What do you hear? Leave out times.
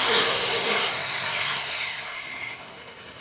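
Excello vertical milling machine running.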